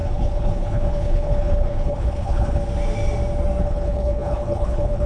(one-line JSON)
{"title": "Binckhorst, Laak, The Netherlands - Sounds of the carrossery workshop", "date": "2012-05-24 13:16:00", "description": "Sounds of the workshop (body repair for car). After having lunch, the mechanics are picking up their work again. From outside of the workshop the sounds of the machines and the workers chatting are blending together.\nXY recording (AT-8022 into fostex FR2-LE).\nBinckhorst Mapping Project.", "latitude": "52.07", "longitude": "4.35", "altitude": "2", "timezone": "Europe/Amsterdam"}